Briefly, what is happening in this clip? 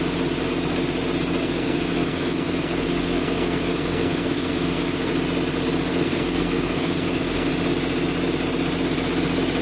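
Drywall texture spraying rig: the machine feeding the spray gun hums steadily, with a strong hiss of air from the gun, while orange-peel texture is sprayed.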